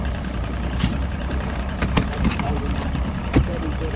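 Boat motor idling with a low, steady hum, while a few sharp knocks and clicks come from gear being handled on the bow deck.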